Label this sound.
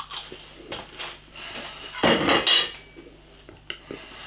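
dishes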